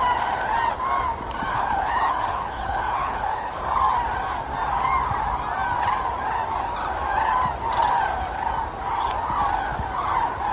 During their autumn migration northern Europe's cranes gather in hundreds of thousands at Linum to feed up before continuing their journey southwards. They are an amazing sight. Punctually, at dusk, flocks of up to 50 birds pass overhead in ever evolving formations trumpeting as they go. The Berlin/Hamburg motorway is a kilometer away and Tegel airport nearby. The weather on this evening was rainy and yellowing poplar leaves were hissing in the wind. These are the sound sources for this track, which is 3 consecutive recording edited together.